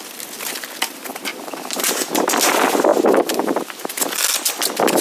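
Large glossy advertising banners rustling and crackling as they are pulled off a wire-mesh dog enclosure and handled, with a louder stretch of rustling about halfway through.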